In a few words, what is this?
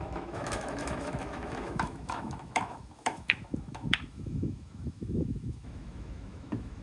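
marble run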